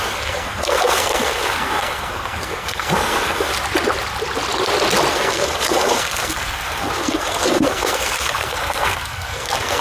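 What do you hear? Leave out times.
Water lapping and trickling, with many small irregular splashes.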